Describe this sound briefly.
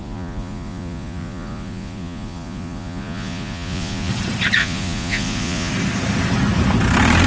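Cessna light aircraft's piston engine and propeller.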